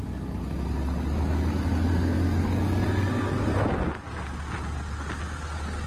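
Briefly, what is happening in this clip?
Motorcycle riding along a mountain road.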